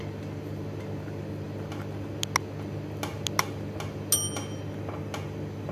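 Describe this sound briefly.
Wire whisk stirring a cheese sauce in a stainless steel saucepan, its wires ticking lightly against the pan over and over.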